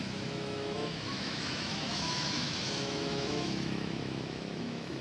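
Road traffic with motorcycles passing close by. Their engine and tyre noise swells and fades as each one goes past.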